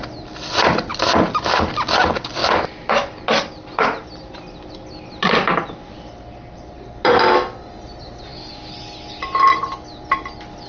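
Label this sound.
kitchen knife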